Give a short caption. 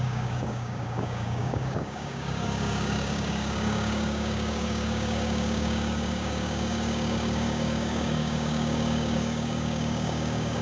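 Vehicle engine running with road noise, heard from inside a moving vehicle.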